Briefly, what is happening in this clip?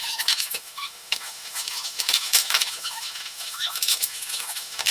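Clicks, taps and light scraping of a stripped-down IKEA SY sewing machine's white plastic housing and bare metal frame being handled and fitted together. There are a few sharper knocks.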